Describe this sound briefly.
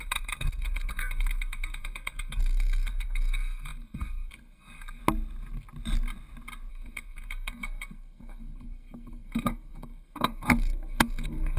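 Wind buffeting an action camera's microphone.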